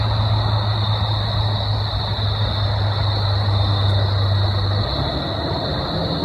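Steady high-pitched evening insect chorus, with a low steady hum underneath that shifts up in pitch about five seconds in.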